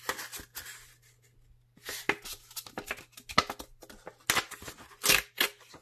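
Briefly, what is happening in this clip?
Sandpaper rubbed by hand over the sheet-metal body of a Browning machine gun oiler, in quick back-and-forth strokes.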